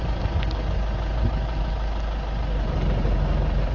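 Safari jeep engine idling steadily, a low even running sound with no revving.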